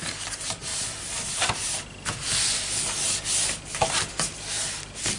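A hand rubbing and smoothing down a freshly glued cardstock panel: a dry, papery swishing, broken by a few sharp clicks of card against the mat.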